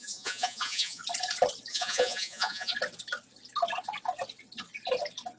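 Kitchen tap running, its stream splashing irregularly over a bunch of water spinach being rinsed under it.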